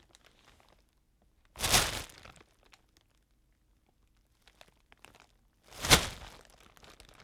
Sound effects > Human sounds and actions
RAINCOAT FOLEY AKG-C414 03
Unprocessed, Clean Thin-Sheet plastic polythene poncho Raincoat foley with various movements recorded in studio with an AKG-C414 XL- II condenser microphone (Cardioid Configuration). Recording done in Reaper 7.42. Recording is done very close to the microphone, so you may have to do a highpass and reduce volume for most purposes. Recommended use is to take small bits from the longer sound to suggest movement. Recorded at the World University of Design sound studio, Sonipat, Delhi NCR, India.